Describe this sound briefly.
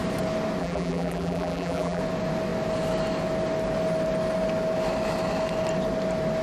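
A steady mechanical hum with a constant mid-pitched tone, with a few short, sharp metal clicks scattered through as a chrome motorcycle engine cover and its bolts are handled with a T-handle hex driver.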